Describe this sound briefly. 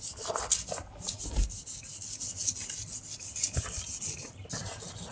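Knife shaving the scales off a yellowtail kingfish in the sukibiki style.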